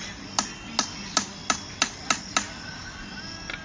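Seven sharp tool strikes, about three a second, each ringing briefly, on a car battery's lead terminal post being rebuilt. Two faint clicks follow near the end.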